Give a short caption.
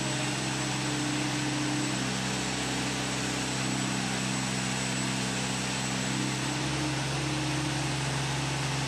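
Engine of a compact remote-controlled demolition machine running steadily as its hydraulic boom is moved. The engine note shifts to a new pitch several times.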